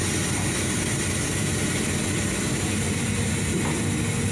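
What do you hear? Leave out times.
Steady rumble and hiss from a freight train of open-top goods wagons at the platform.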